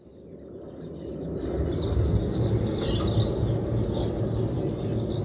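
A click, then a field recording of a large flock of migrating shorebirds on a mudflat fades in: many birds chirping at once over a steady low rushing noise.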